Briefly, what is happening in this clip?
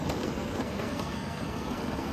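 Steady rumbling, hissing background din of an airport terminal, with a few faint clicks.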